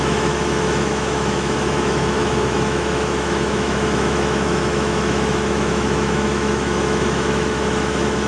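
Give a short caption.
Caterpillar TL943 telehandler's diesel engine running as the machine drives.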